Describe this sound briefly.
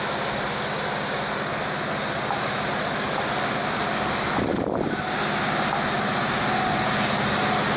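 CSX freight train led by an EMD SD70MAC and a GE AC44CW diesel-electric locomotive, approaching and passing below. The engine drone grows steadily louder.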